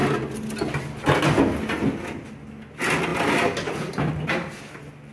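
Rust-eaten inner fender being wrenched out of a 1975 Chevy C10's front end: three rough bouts of scraping and crunching, the first starting suddenly.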